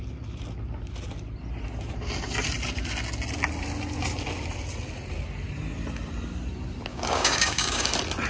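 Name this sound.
pouring cat food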